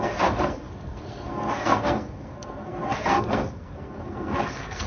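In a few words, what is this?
car starter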